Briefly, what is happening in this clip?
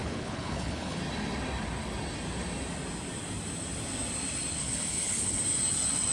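Freight cars rolling past on a curve.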